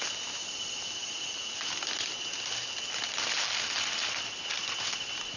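Dry leaf litter rustling and crackling as a stick is worked under a pit viper on the forest floor, with a few light clicks and one loud rustling swish about three and a half seconds in.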